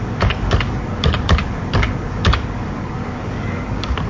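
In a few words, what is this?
computer keyboard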